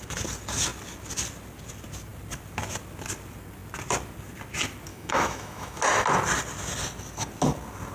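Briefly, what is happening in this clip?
Cardstock being folded in half and creased with a bone folder: a scatter of short paper rustles and scrapes.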